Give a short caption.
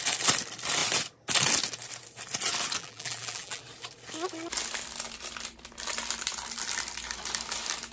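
White deli wrapping paper crinkling and rustling as a sandwich is unwrapped by hand.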